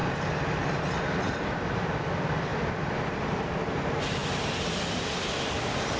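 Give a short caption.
Romanian Class 60 (060-DA) diesel-electric locomotive running under power at low shunting speed, its engine droning steadily.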